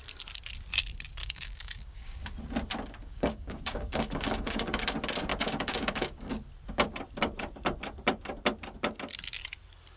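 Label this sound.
keys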